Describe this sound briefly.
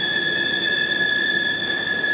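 Freight car wheels squealing against the rail on a sharp curve.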